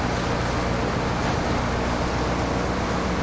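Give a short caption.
Fishing boat's engine running steadily under way, with wind and water rushing past the hull.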